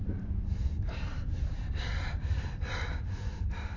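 A man breathing hard in quick, rasping breaths, about two to three a second, over a low steady hum.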